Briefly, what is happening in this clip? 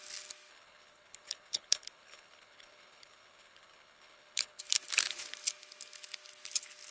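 Bubble wrap and plastic packaging crinkling and tearing in irregular bursts as graphics cards are unwrapped by hand, with short clicks and knocks in between as the cards are handled and fitted onto the rig frame.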